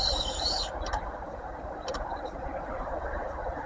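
Steady low outdoor rumble with a hiss of background noise. A high chirping sound stops about a second in, and a couple of faint clicks follow.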